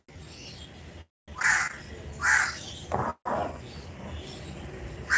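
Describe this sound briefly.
A bird calling.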